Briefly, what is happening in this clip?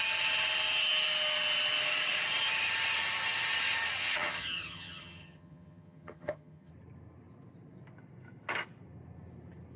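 Electric power tool running steadily with a high whine while working wood.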